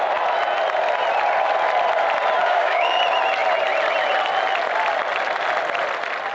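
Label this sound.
golf crowd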